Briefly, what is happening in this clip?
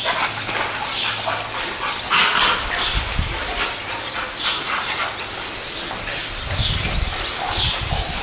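A group of pit bulls whining and yipping in excitement.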